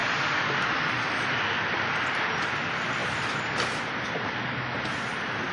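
Steady road-traffic noise from a busy city street: an even wash of passing cars with no single vehicle standing out.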